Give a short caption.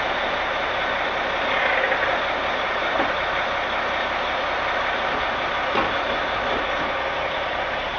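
Concrete mixer truck's diesel engine running steadily while its hydraulics lower the fold-down discharge chutes, with a few light clunks from the chute sections.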